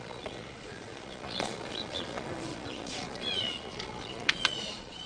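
Birds chirping over a hushed outdoor gathering with faint murmured voices, then two sharp clicks in quick succession near the end.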